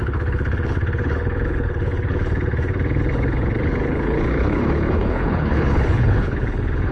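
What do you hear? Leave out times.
KTM motorcycle being ridden, its engine running under way.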